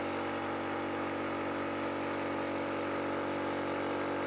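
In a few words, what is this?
air compressor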